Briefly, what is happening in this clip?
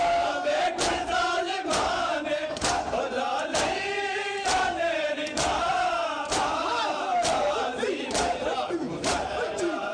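A crowd of men chanting a mourning lament (noha) together, with the sharp slaps of hands striking bare chests in unison (matam) keeping a steady beat.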